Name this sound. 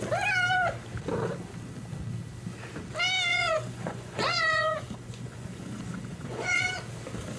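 cat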